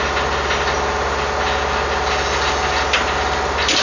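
Heavy diesel engine idling steadily with a constant low hum, with a short sharp hiss about three and a half seconds in.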